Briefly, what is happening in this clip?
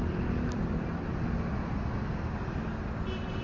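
Road traffic from slow-moving cars with a steady low engine hum, heard from a bicycle riding alongside them.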